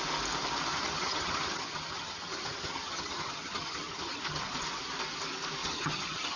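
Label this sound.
frying pan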